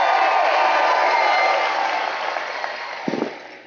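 A large audience applauding and cheering, the sound dying away over the last second or so.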